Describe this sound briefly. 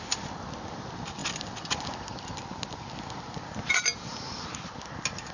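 Wood fire crackling in a small folding steel twig stove, with several sharper metal clinks as a folded steel Hexamine-stove frame is handled and set on top of the stove.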